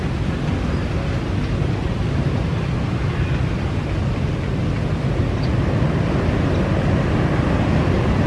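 Jet engines of a twin-engine airliner at low power as it rolls along the runway toward the listener after landing: a steady low rumble that grows louder from about halfway through.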